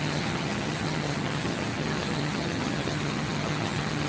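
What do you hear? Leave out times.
Jute mill machinery running: a steady, even machine noise with no distinct strokes or rhythm.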